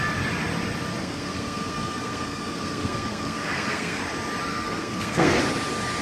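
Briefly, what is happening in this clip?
Industrial palletizing robot arm moving interior doors: its servo drives whine in short rising glides as the arm swings, over a steady machine hum with a constant high tone.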